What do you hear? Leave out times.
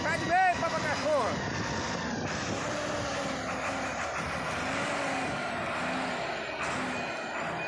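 Valtra tractor's diesel engine working under load, hauling trailers loaded with sugarcane.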